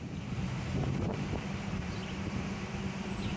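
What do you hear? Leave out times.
Steady hum of an idling vehicle engine, over street traffic and wind buffeting the microphone.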